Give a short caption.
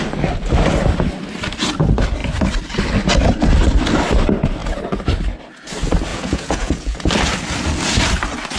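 Cardboard shipping box being opened and its packing handled: irregular knocks and thuds mixed with rustling, in bursts with short pauses.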